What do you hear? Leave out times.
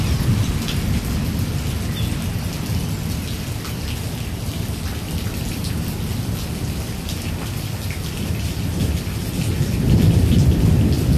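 Steady rain falling.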